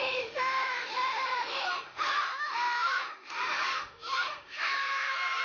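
A group of young children shouting and calling out together, in loud stretches broken by short pauses.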